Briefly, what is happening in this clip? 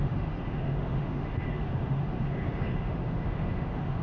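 Steady low drone of a vessel's engines and machinery, with a faint steady whine above it and a constant rush of wind and rough sea.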